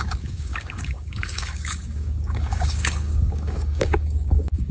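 Splashing and sloshing in shallow, muddy rice-paddy water, over a steady low rumble, with one sharp knock about four seconds in.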